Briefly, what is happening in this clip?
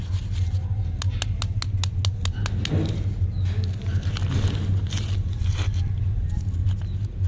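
Plastic lollipop wrappers crinkling and rustling as they are handled.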